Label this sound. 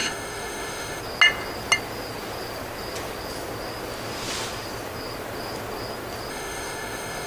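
dishes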